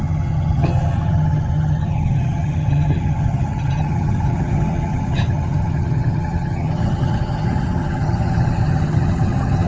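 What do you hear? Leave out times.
Sany SY35U mini excavator's diesel engine running steadily as the machine tracks and works.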